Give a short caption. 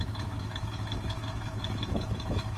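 A 1965 Pontiac GTO's 389 V8, fed by a Holley 650 double-pumper carburettor, idling steadily through its exhaust.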